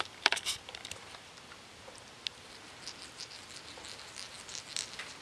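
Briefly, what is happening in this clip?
Kittens' paws scuffling and claws catching on a shag carpet as they scamper and play, a run of soft scratchy ticks and patters.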